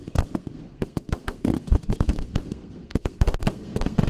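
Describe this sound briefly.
Ground-fired fireworks going off in rapid succession.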